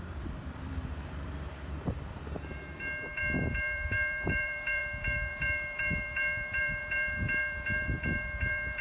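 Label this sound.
level crossing bell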